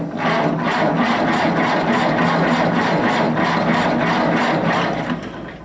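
Massey-Harris tractor engine being cranked over by its starter for about five and a half seconds without catching, a steady churning with a beat of several compression strokes a second, cutting off near the end. It does not fire; the owner suspects a breakdown in the ignition that makes the spark come and go.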